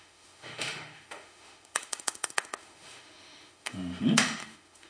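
Yellow plastic Kinder Surprise toy capsule being shaken, the toy parts inside rattling in a quick run of about seven clicks around two seconds in, with handling rustles and a louder knock of the capsule in the hands near four seconds.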